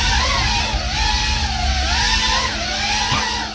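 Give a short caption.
Happymodel Mobula tiny whoop quadcopter in flight: its small brushless motors and ducted propellers give a buzzing whine that keeps rising and falling in pitch as the throttle is worked.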